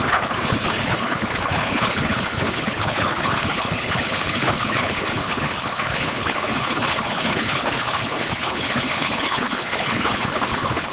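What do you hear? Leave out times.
Hand tractor's single-cylinder diesel engine running steadily as it pulls through a flooded rice paddy.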